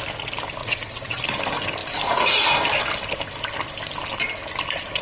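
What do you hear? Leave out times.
Metal spoon stirring and scraping through chicken korma in a pot as the gravy fries on high heat with ground dried coconut.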